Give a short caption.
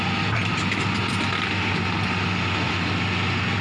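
Hitachi crawler excavator's diesel engine running steadily as the machine tracks up a pile of loose earth, with squeaking and clatter from its steel tracks.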